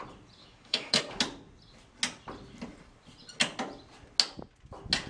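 Screwdriver working a screw in a diamond-plate steel step: about ten sharp, irregular metal clicks and knocks.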